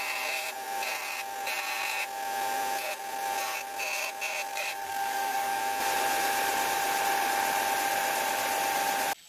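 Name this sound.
power tool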